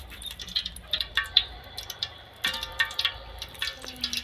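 Liquid splashing and dripping as a ladle is moved through it in an aluminium pot, with scattered small clicks and a louder clatter near the end.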